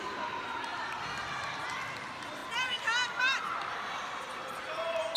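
Spectators and players calling out over a steady crowd hubbub, with a couple of high-pitched shouts about two and a half seconds in. Near the end a referee's whistle sounds, one steady shrill blast.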